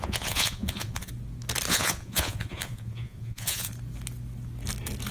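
Plastic packaging crinkling and rustling in irregular bursts as hands unwrap a squishy toy from its clear plastic wrapper.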